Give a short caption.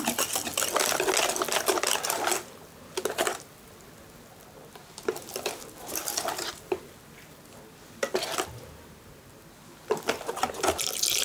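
Wire whisk beating crepe batter in a glass bowl, with wet batter sloshing and quick clicks of the wires against the glass. It comes in several bouts with short quiet pauses between.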